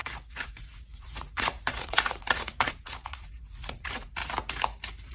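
Tarot deck being shuffled by hand: a quick, irregular run of light card clicks and slaps.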